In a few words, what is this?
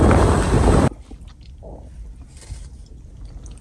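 wind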